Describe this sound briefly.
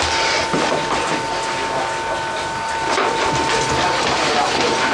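A steady high-pitched hum runs under indoor room sound: scattered knocks and clicks from handling and movement, with faint voices in the background.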